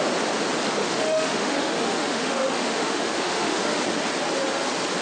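Steady rushing of whitewater rapids, a continuous even roar of churning river water.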